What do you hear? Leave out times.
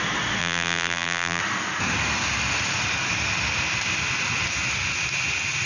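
Steady street traffic, with motor vehicles passing on the road.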